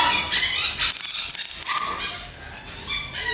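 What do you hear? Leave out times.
Puppy whining in several short, high-pitched whimpers and yelps.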